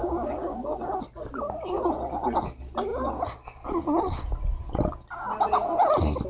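English bulldog 'talking': a string of throaty grumbling vocal sounds that rise and fall in pitch, in short bouts about a second long with brief breaks. She is begging for a treat.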